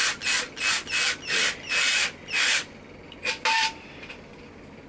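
A screw turned by a 12-volt cordless drill driver grinds into a galvanized light-steel channel, rasping in regular strokes about three a second. The strokes stop about three seconds in, followed by two sharper scrapes.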